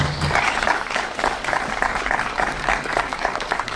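Audience applauding, a steady patter of many hands clapping. A short low thump at the very start is the loudest moment.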